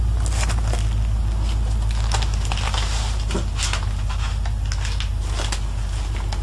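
Paper and sketchbooks being handled: irregular rustling and crinkling with scattered light clicks and knocks, over a steady low hum.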